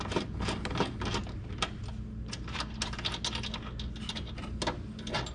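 Many irregular small metallic clicks and taps as a screwdriver works loose the bolts on a welder's bus bar, over a steady low hum.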